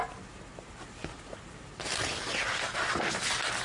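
A hardcover picture book being handled: a few faint ticks, then from about halfway a run of papery rustles and light knocks as the book is moved and its page is turned.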